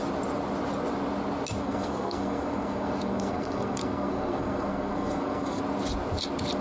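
Small metallic clicks and taps of a little Torx screwdriver working the screws of a folding knife and of the knife's parts being handled: a few single clicks, then a quicker cluster near the end.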